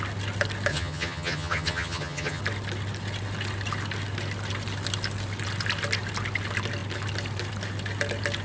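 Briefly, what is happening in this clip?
Soap foam fizzing and crackling as many small bubbles pop.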